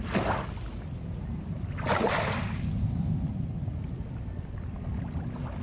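Small waves lapping at the shore's edge: two short splashing washes, the second louder, over a steady low rumble.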